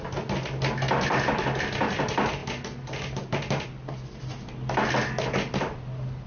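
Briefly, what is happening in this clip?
A paintbrush working in a ceramic paint dish: bunches of quick small clicks and scrapes as the brush is dabbed and tapped against the dish, over a faint steady low hum.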